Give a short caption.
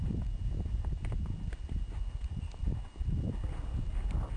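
Hoofbeats of a Paso Fino stallion running and bucking on sand: uneven dull thuds over a constant low rumble.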